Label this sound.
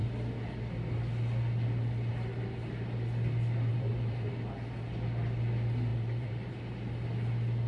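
hum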